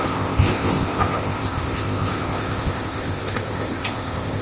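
Heavy diesel machinery running: a steady low engine rumble with a thin steady whine above it and a few faint clanks.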